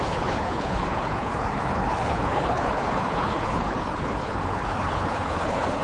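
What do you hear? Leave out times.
City street ambience.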